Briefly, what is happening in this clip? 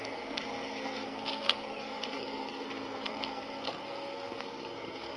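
Footsteps on a dry dirt path at a steady walking pace, over a steady hum.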